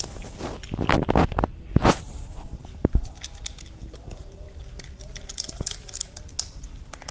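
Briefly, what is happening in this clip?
Cat eating dry kibble from a plastic bowl.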